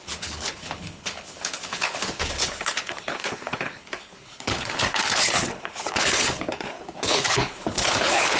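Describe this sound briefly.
Paper takeaway bag rustling and crinkling as a food delivery is unpacked.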